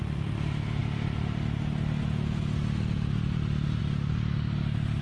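A vehicle engine running steadily with a low, even rumble and no revving.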